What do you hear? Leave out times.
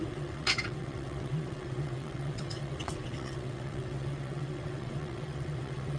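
A steady low machine hum, like a fan or motor, with a few light clicks and taps.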